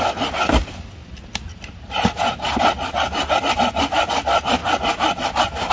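Small hand saw cutting through a hardwood log in quick, even back-and-forth strokes, about four a second. The strokes pause for about a second, starting about half a second in, then resume.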